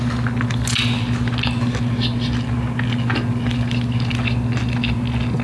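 A person chewing a mouthful of soft chicken taco in a flour tortilla, faintly, with scattered small wet mouth clicks over a steady low hum.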